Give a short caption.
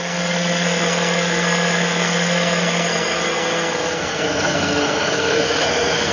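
Preethi Zodiac mixer grinder's motor running steadily with the dough-kneading blade fitted in its food processor jar, mixing wheat flour, oil and salt into chapati dough while water is poured in through the feed tube. The machine starts up just before.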